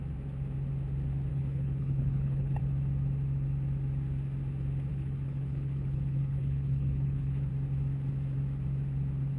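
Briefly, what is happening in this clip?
Robinson R44 helicopter's engine and rotors running at flight power, heard inside the cockpit: a steady drone over a low, pulsing rotor throb.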